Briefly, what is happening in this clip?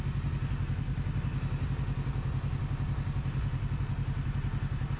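Kawasaki Ninja 650's parallel-twin engine idling steadily while stopped.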